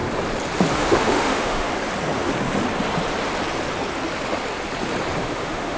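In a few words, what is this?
river water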